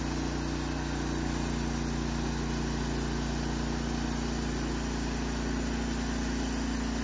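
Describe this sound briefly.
Portable bandsaw sawmill's Honda gas engine running steadily at high speed while the band blade cuts through a log.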